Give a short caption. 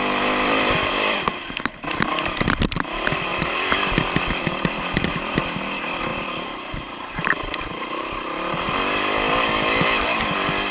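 Dirt bike engine revving up and down repeatedly on a trail ride.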